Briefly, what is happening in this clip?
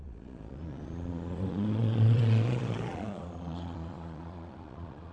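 Turbo-diesel engine of a diesel-swapped Jeep Cherokee XJ driving past.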